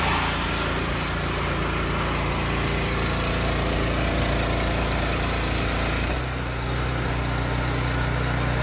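Gas-engine pressure washer running steadily, its high-pressure spray hissing against aluminum crate grills. About six seconds in the spray hiss stops and the engine's hum changes.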